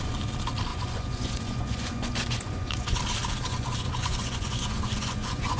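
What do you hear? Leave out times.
Paper towel wiped and rubbed back and forth across the aluminium deck face of a Jaguar V-12 cylinder head, cleaning the gasket surface with carburetor cleaner: faint scrubbing with a steady low hum behind it.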